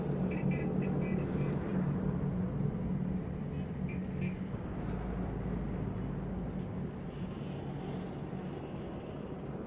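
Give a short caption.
Street traffic: cars and motorbikes passing, with horns tooting now and then.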